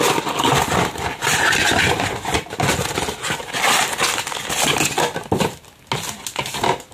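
Cardboard of a trading card blaster box being handled and its flaps opened, then its foil-wrapped card packs crinkling as they are pulled out: an uneven run of rustles, crackles and small clicks, quieter about five and a half seconds in.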